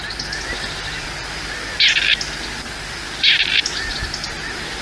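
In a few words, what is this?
partridge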